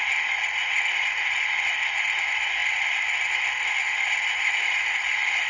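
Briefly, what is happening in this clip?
Soundtraxx sound decoder in an N scale mechanical reefer, playing a diesel generator-set sound sampled from a real reefer's refrigeration unit. It runs steadily through the car's tiny speaker and sounds tinny, with almost no low end.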